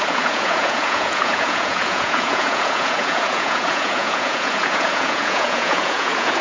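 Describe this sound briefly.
Shallow mountain stream running fast over stones: a steady, even rushing and babbling of water.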